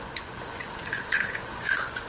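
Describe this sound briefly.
Coconut milk stew simmering in a pot, with irregular small pops and clicks of bubbles bursting over a steady low hiss.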